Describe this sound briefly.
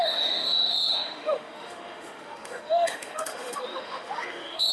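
Two referee's whistle blasts echoing in a large hall.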